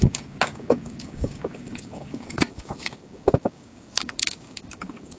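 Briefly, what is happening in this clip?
Close-up eating sounds: a plastic wrapper crinkling, a fork clicking on a paper tray and the chewing of corn chapssal-ppang, in scattered sharp clicks and crackles.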